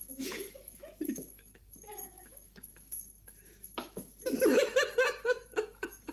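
A person laughing in a quick run of repeated bursts about four and a half seconds in, the loudest sound here. Before it come faint light taps and scrabbles of a kitten playing on a hard floor.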